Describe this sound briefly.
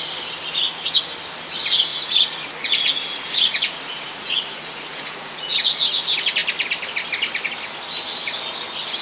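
Small birds chirping and singing: a busy run of short, high calls and quick trills over a faint steady background noise.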